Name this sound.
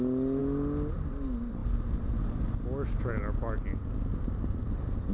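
motorcycle engine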